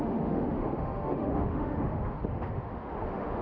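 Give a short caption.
Hurricane-force wind in Hurricane Ida's eyewall blowing hard and buffeting the microphone, surging and easing in gusts.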